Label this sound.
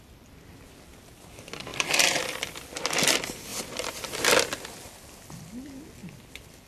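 plastic jug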